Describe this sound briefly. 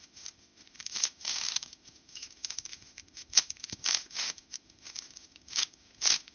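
A 5x5 Rubik's cube being scrambled by hand.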